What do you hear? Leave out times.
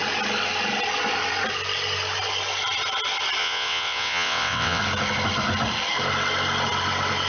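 Corded DeWalt jigsaw running, its blade sawing through a wooden pallet slat.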